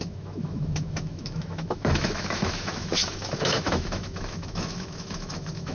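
Lake ice cracking under the shelter: a sudden low thump about two seconds in. Around it come several sharp rustles of clothing and tackle being handled.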